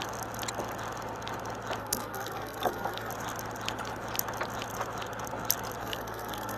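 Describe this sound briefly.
Steady low hum of a boat's engine with water washing, under scattered clicks and knocks from hands working a conventional fishing reel.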